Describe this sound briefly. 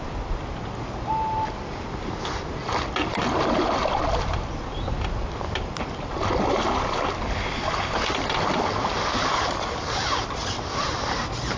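Water splashing and sloshing as a hooked carp is drawn over the landing net.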